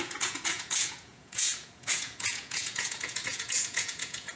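Plastic trigger spray bottle squeezed over and over, each pull a sharp click with a short spritz of bleach, a few strokes a second.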